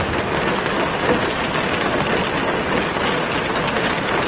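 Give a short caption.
Steady, gentle rain falling: an even, unbroken hiss of drops, with a few soft low swells.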